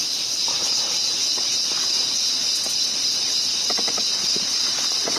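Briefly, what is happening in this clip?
Steady, high-pitched insect chorus of forest insects, its loudness rising and falling slightly in quick pulses.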